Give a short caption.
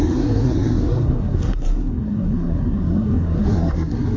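Chevrolet Camaro cruising at freeway speed, heard from inside the cabin: a steady engine drone with road noise.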